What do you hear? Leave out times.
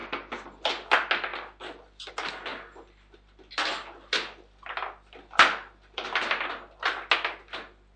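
Foosball table in play: the ball clacks and knocks against the player figures and the table walls in quick, irregular runs with short pauses between them.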